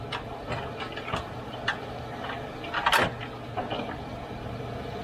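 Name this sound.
car parts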